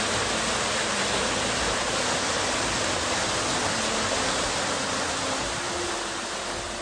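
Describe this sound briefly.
Waterfall on a rocky fell stream.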